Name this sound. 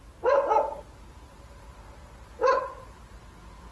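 dog, pouring water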